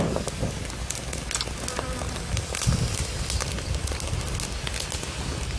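Small open twig fire crackling with sharp, irregular pops as a bird's feathers are singed off in the flames, with a brief rush of flame at the very start.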